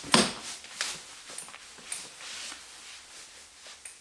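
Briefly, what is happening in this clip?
A person sitting down in a folding camp chair.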